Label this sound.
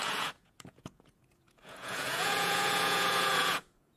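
drill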